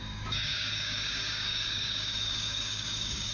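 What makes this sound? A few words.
steam whistle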